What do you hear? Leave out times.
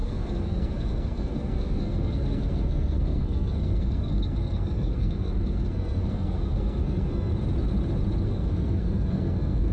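Car driving: a steady low engine and road rumble.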